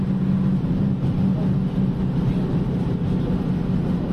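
Bus engine running steadily under way, heard from inside the cabin: a loud, even drone holding a constant pitch, over a hiss of road noise.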